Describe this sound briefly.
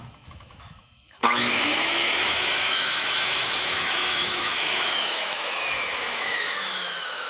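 A few light knocks.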